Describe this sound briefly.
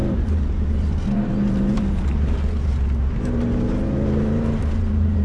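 Third-generation Pontiac Firebird's engine running hard through an autocross course, its pitch climbing under throttle and dropping back again and again.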